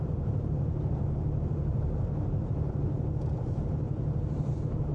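Steady drone of a semi-truck's diesel engine and road noise heard inside the cab while driving.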